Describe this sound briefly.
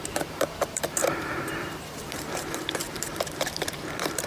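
A utensil clicking and scraping against a stainless steel mixing bowl in quick, irregular taps, as a dessert mix is stirred into thickened cream.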